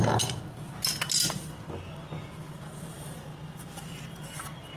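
A metal wrench clinking against a brass pipe fitting while the fitting is tightened: a few sharp metallic clicks in the first second and a half.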